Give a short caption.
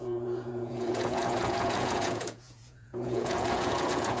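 Electric home sewing machine stitching fabric onto a paper page in five short runs. The motor picks up speed and slows again in each run, with brief pauses between them as the ruffle is gathered by hand.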